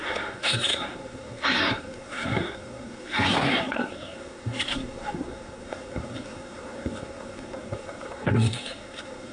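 Radio-controlled rock crawler scrabbling over rocks: a series of short scraping, crunching bursts as its tyres and chassis work across stone, with one sharp knock late on.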